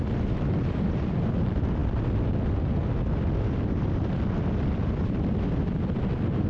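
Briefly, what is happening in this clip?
Express passenger train running at high speed: a steady, loud rumble of wheels on rail mixed with wind buffeting the microphone.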